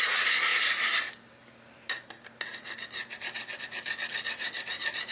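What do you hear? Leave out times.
Lansky Puck sharpening stone rubbed against the steel blade of a kukri: a continuous rasping grind.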